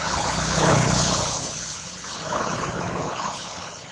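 A motor vehicle's engine droning as it passes. It is loudest about a second in, swells again more weakly around three seconds, then fades away.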